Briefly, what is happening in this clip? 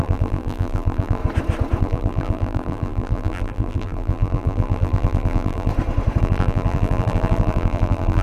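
Motorcycle engine running steadily, with a rapid, even beat of firing pulses.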